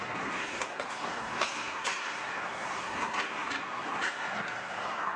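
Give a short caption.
Ice hockey play on a rink: sharp knocks of sticks and puck, with skates scraping, over a steady din of rink noise.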